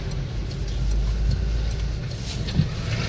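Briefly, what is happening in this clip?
Low rumble of a car heard from inside the cabin as it moves slowly in traffic.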